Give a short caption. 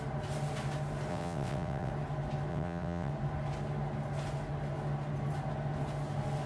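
Steady low electrical-machinery hum of room equipment, with a few faint light clicks and knocks now and then.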